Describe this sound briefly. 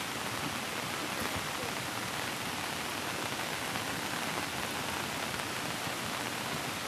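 Heavy rain falling steadily in a constant, even hiss.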